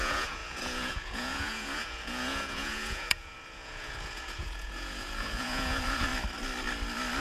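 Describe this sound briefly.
Yamaha YZ250 two-stroke single-cylinder dirt bike engine revving up and falling back again and again as the rider accelerates and rolls off the throttle, with wind on the microphone and scattered knocks from the bike over rough ground.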